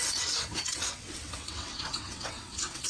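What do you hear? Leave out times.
Wooden chopsticks clicking and scraping against a ceramic bowl while picking up the last of the food, many short irregular clicks, with chewing.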